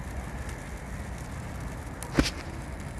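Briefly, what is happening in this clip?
Fire of evergreen branches burning in a perforated metal barrel, crackling with a few sharp pops.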